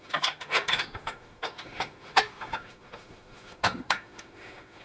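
Light, irregular metallic clicks and taps as a steel bash plate and its bolt are handled and knocked against the chassis while the bolt is started by hand.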